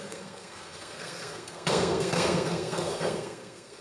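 A diver entering the pool water off a springboard: a sudden loud splash about two seconds in, a second burst of splashing half a second later, then fading over about a second.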